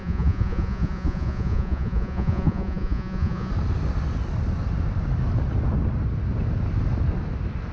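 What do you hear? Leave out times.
Wind buffeting a head-mounted action camera's microphone on a moving scooter, a steady loud rumble, with the scooter's engine and surrounding city traffic beneath it.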